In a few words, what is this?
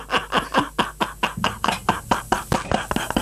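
laughter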